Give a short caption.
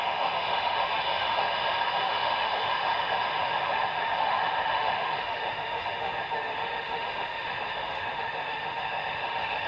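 A model steam locomotive and its freight cars running on model railroad track: a steady mix of motor hum and wheel clatter on the rails, growing a little louder and softer as the train moves along.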